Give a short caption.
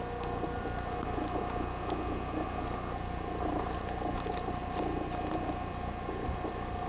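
Insects chirping in a steady, evenly pulsed high trill.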